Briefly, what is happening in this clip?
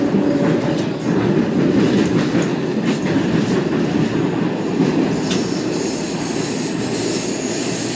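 Running noise heard inside a Washington Metro CAF 5000-series railcar under way: a steady rumble of wheels on rail.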